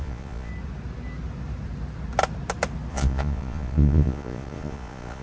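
Red plastic trim tool prying at the snap-on mirror cap of a BMW X5 F15: a few sharp plastic clicks of tool and clips against the cap, and a duller knock a little past the middle, over a low steady rumble.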